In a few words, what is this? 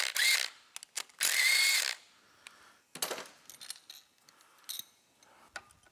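cordless drill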